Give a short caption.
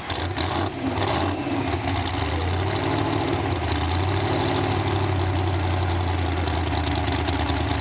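Chevrolet Pro Stock 4x4 pulling truck's engine at full throttle hauling the sled. It climbs to high revs and holds there.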